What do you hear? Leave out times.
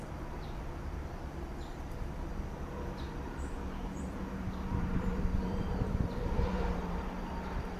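Forest ambience: short bird chirps scattered throughout, over a faint steady high tone and a constant low rumble.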